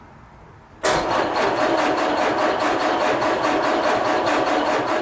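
The 1948 Ford Prefect's 1172cc four-cylinder sidevalve engine being cranked on the starter motor, starting about a second in as a steady rhythmic chug of about six beats a second with a thin high whine over it. The engine does not fire: no fuel is reaching the carburettor, whose float chamber is bone dry.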